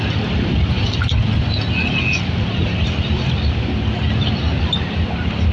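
Abra water taxi's diesel engine running with a low steady rumble, with a few faint high chirps and clicks over it.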